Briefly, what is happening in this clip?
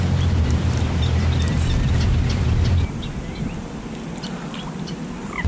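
Electric trolling motor running with a steady low hum.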